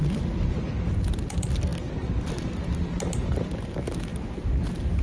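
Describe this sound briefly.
Airport terminal hall ambience: a steady low rumble.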